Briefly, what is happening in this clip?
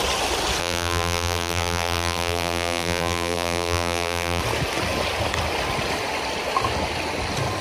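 Shallow river rushing over rocks and stones: a steady wash of moving water.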